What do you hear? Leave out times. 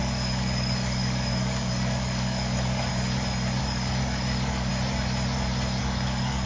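Kubota compact tractor-backhoe's diesel engine running at a steady speed while the backhoe works, an even drone with no change in pitch or level.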